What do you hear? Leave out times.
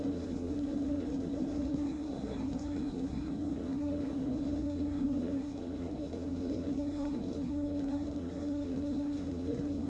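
Walinga High Output Auger (HOAG) unloading system on a bulk feed trailer running steadily while it empties the feed compartment.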